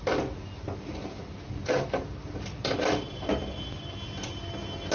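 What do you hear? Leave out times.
Plastic front cover and keypad assembly of a fire alarm control panel being handled and fitted onto its housing: a string of separate knocks and clicks.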